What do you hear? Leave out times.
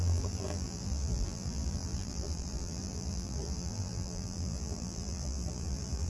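Steady high-pitched chorus of insects.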